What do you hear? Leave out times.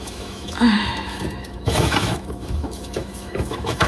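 Scattered knocks and clatters of things being handled.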